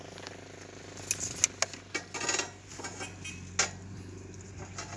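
Steel tie wire and a hand tying hook clinking and scraping against rebar as the bar crossings of a mesh are tied by hand, with a few sharp metallic clicks in the middle, over a steady low hum.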